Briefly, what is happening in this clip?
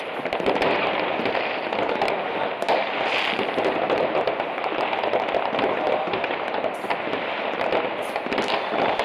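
Many fireworks going off across a town at once: a dense, unbroken crackle of firecrackers and exploding shells with frequent sharp bangs.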